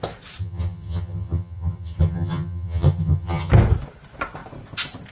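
Plastic housing of a Litter-Robot 4 automatic litter box being handled and taken apart: scattered light clicks and knocks, with one louder thump about three seconds in.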